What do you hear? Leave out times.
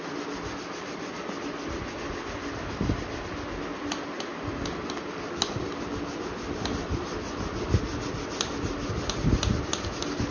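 Coloured pencil shading on paper.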